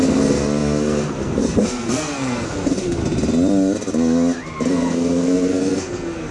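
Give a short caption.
Dirt bike engine revving hard, its pitch climbing and dropping back again and again as it is ridden and accelerated.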